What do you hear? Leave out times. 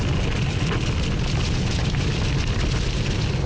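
Steady wind rumble on a GoPro Hero 8's microphone during a ride on a Kona Hei Hei cross-country mountain bike, with the tyres rolling over a dirt track covered in dry fallen leaves.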